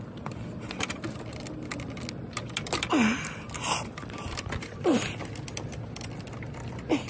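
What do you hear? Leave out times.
Small clicks and taps of a screwdriver working at a shifter cable end and its bushing.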